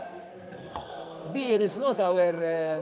Il-Ħerba, Żejtun, Malta - Zejtun Band Club
continued, ambience in the club, where you can also hear a bird in a cage tweeting
1 April